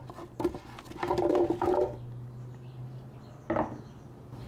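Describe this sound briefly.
Apple slices dropped by hand into a plastic blender jar onto banana pieces: a run of knocks and clattering against the jar.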